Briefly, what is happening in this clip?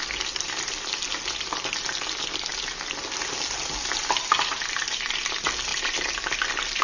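Paneer cubes deep-frying in hot oil, a steady crackling sizzle, while a steel slotted spoon stirs and lifts the fried pieces out of the kadai.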